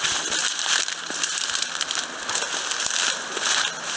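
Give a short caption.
Dry twigs and dead bramble stems crackling, snapping and rustling as someone pushes through dense dry undergrowth, an irregular run of sharp crackles.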